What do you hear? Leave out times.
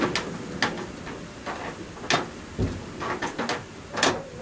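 Blizzard wind heard from inside a house, with shutters knocking and rattling against the house in irregular clusters of sharp knocks over a steady low wind noise.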